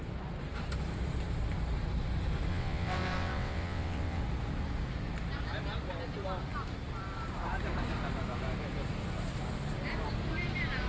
Walking through the traditional market, Traffic Sound
Binaural recordings, Sony PCM D50
8 July 2015, 07:01